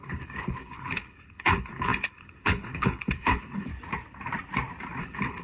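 A rubber brayer rolled back and forth through tacky printing ink on a metal baking sheet, making a steady crackly, sticky hiss. A few sharp clicks come about two, three and nearly three and a half seconds in.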